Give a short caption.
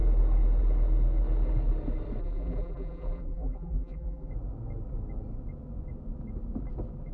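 Engine and road rumble inside a moving car's cabin.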